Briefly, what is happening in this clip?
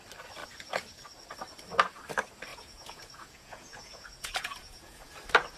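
Water splashing as a wet fishing net is hauled up out of a pond onto a bamboo raft.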